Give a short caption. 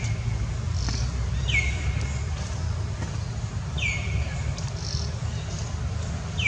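A bird calling again and again.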